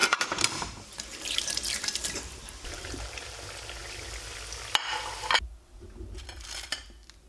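Breadcrumb-coated tempeh sizzling in hot frying oil, a dense crackling hiss that stops about five and a half seconds in. A few light knocks follow as the fried pieces are handled on a plate.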